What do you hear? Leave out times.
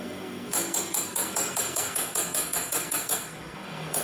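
Light, quick metal taps on a two-stroke motorcycle cylinder block, a hammer driving the Yamaha F1ZR block down over its studs onto the crankcase. The taps come in short bursts.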